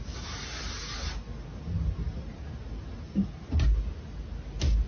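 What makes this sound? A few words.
cat paw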